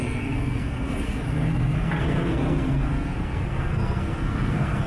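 City street traffic: car engines running and passing close by in a steady low rumble, swelling about two seconds in.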